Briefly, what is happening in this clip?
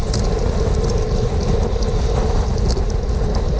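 Steady wind and road noise on a camera mounted on a racing bicycle moving at speed, with a few faint ticks.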